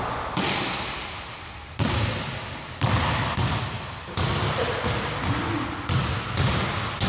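A basketball dribbled on a hardwood gym floor, with sharp bounces coming unevenly about once a second. Each bounce echoes in the large hall.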